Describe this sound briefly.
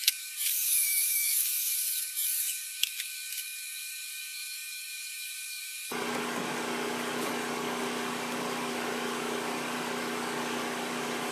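Lincoln Electric welder making a few short, loud tack-weld bursts on the sheet-metal box, among light clicks of metal parts being handled.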